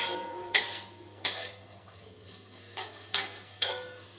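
A flat metal spatula scrapes and clanks against a metal kadhai while stirring chickpeas in a little water. There are three sharp scrapes in the first second and a half, a pause, then four more in quick succession near the end.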